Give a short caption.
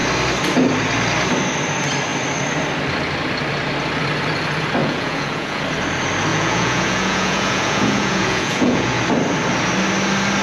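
Garbage truck engine running, with a loud broad rushing noise and a few rises in pitch over it.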